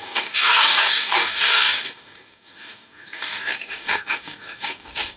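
A knife sawing through a jute sack, the blade rasping on the coarse fibres: one long rough stretch of strokes over the first two seconds, then after a short pause a run of shorter, quicker strokes.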